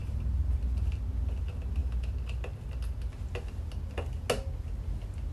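Small screwdriver tightening a screw terminal on a thermostat to clamp a wire: scattered light clicks and ticks, the sharpest about four seconds in, over a low steady hum.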